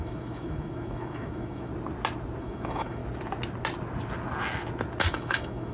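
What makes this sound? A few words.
keycap case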